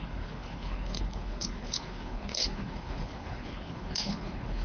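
Small scattered clicks and scrapes of a small screwdriver working inside a Mini Maglite's aluminium barrel to pry out the switch assembly. There are two sharper clicks, about two and a half and four seconds in.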